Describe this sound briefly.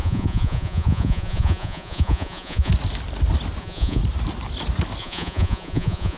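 Hoofbeats of a grey pony being ridden around an outdoor arena: a run of soft, uneven thuds from its hooves striking the arena surface.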